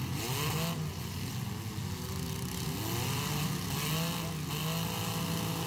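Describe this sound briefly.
Several compact demolition-derby cars' engines revving up and down together, with a few crunching collisions of cars ramming each other.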